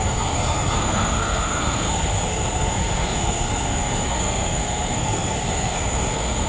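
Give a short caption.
Forest ambience: a steady high-pitched insect drone of two unbroken tones.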